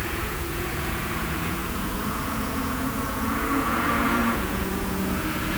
Scarborough UK - Scarborough Road Races 2017 ... classic superbikes ...
Cock o' the North Road Races ... Oliver's Mount ... Classic Racing Machines practice ...